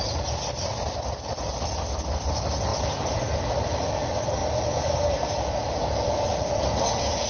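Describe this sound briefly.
Intermodal freight cars loaded with highway trailers rolling past, with a steady rumble of steel wheels on the rails.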